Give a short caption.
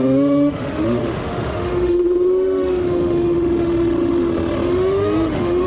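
Snowmobile engine running under way, its pitch rising and falling with the throttle.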